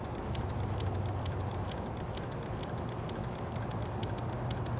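DIY Stirling engine running on stored heat alone, with no sunlight on it, its piston and flywheel mechanism ticking at a quick, even rate.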